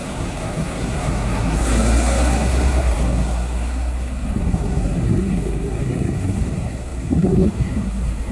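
Diesel engine of a heavy three-axle box truck running as it drives past close by, a steady low rumble, with a brief hiss about two seconds in.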